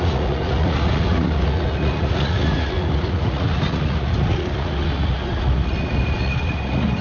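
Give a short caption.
A string of vintage diesel locomotives rolling slowly past at walking pace: a steady low rumble, with the wheels clicking over rail joints and a few brief, faint wheel squeals.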